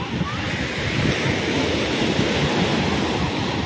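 Surf washing onto a sandy beach as a steady rush, with wind buffeting the microphone.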